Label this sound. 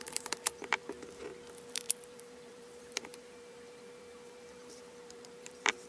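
plastic beads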